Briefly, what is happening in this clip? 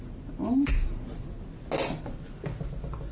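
Sharp plastic clicks and taps from acrylic paint tubes and their caps being handled, about six in all, spread out unevenly.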